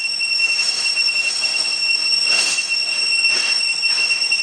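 A chorus of cicadas gives a steady, high-pitched whine that never lets up. Brief rustles of dry leaf litter come about halfway through.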